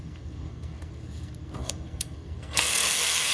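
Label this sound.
power ratchet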